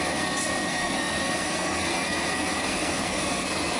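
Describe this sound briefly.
Countertop blender running steadily, puréeing fresh corn kernels into a batter.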